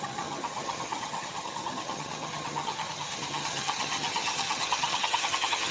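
Hornby model locomotive of 46201 Princess Elizabeth running along the track, its electric motor and wheels whirring with a fast even ticking. It grows steadily louder as it comes closer.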